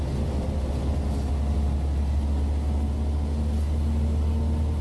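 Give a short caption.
Scania N94UD OmniCity double-decker bus heard from a seat inside while it drives: the diesel engine and ZF automatic gearbox drone steadily over road noise, with a whine that drifts up and down in pitch. The body gives occasional rattles.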